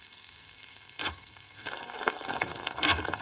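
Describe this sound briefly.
Food sizzling in a frying pan: a soft hiss that builds into dense crackling and popping.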